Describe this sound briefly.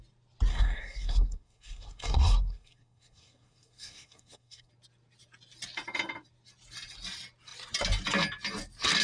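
Intermittent metallic clinks, scrapes and rattles of a steel parking brake cable and its hardware being handled and fitted under a car by gloved hands, with a few dull knocks.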